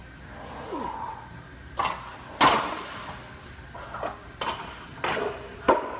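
Iron weight plates on a plate-loaded leg press clanking: a series of sharp metal clanks, irregularly spaced, the loudest a little before halfway.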